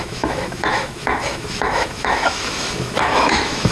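Steel chisel blade clicking against a solid-wood board as wood filler is pressed into a cracked knot: a string of sharp taps, roughly two a second.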